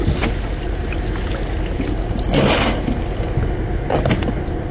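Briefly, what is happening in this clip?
A mesh bait-fish trap hauled out of the lake by its line.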